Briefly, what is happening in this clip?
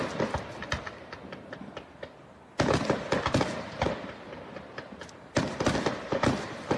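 Aerial fireworks display: an irregular series of sharp bangs from bursting shells, some in quick clusters, each trailing off in echo.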